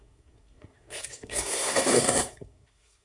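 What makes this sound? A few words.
slurping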